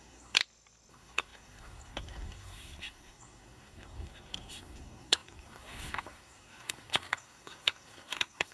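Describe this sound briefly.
Metal poles of a folding camp frame clicking and clattering as they are pulled from a fabric carry bag and fitted together, with some rustling of the bag. Insects chirp steadily in the background.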